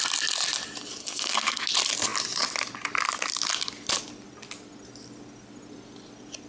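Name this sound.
booster pack wrapper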